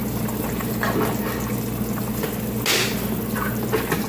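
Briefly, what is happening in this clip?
Scattered clinks and clatter of kitchen utensils, a metal measuring spoon knocking against a spice jar and mixing bowl.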